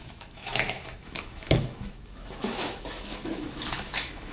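Light rustling and a few small clicks and taps of cosmetic products and their packaging being handled, the sharpest click a little under two seconds in.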